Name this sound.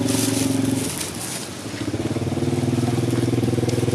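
engine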